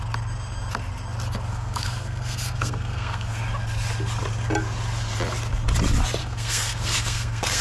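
Wind rumbling steadily on the microphone, with one strong gust about six seconds in, and scattered light clicks and scrapes from hands handling a foam RC model plane on a wooden table.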